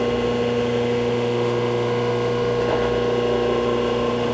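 Steady electrical hum with a faint hiss.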